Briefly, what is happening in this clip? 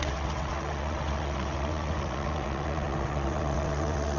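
Vermeer tracked mini skid steer's engine running steadily under load while its grapple pushes through brush and logs, with wood crushing and splintering. The engine's pitch wavers slightly and the overall level drops a little late on.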